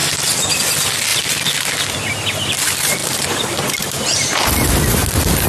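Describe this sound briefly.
Outdoor ambience with birds chirping and light clicks and rustles from sticks being handled.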